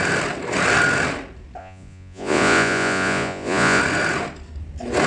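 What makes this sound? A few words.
overlock machine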